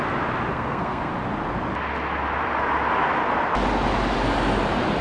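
Strong wind buffeting the microphone: a steady rushing noise with heavy low rumbles that swell about one and a half seconds in and again about three and a half seconds in.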